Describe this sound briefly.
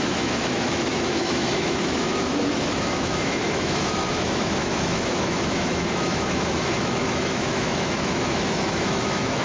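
Running industrial machinery: a steady, even roar with a low hum underneath and no punching strokes.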